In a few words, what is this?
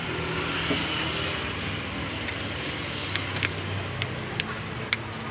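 utensils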